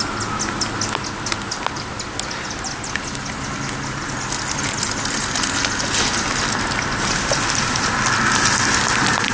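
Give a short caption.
Rustling and rubbing noise from handling close to the microphone against fur and bedding.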